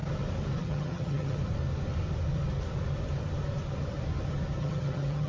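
Steady low hum and rumble of background noise, with nothing else standing out.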